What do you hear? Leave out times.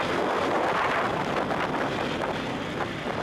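Off-road enduro motorcycle engine running under the rider, mixed with heavy wind noise on the helmet camera's microphone.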